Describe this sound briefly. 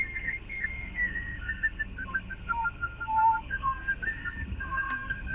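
A person whistling a tune in short clear notes, inside a moving car.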